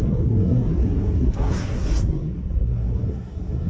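Heavy wind rush on the camera's microphone during a wingsuit flight: a dense, steady low rumble with two short surges of hiss, one right at the start and one about one and a half seconds in.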